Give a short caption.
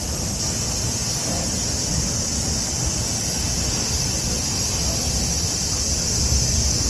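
Chorus of cicadas.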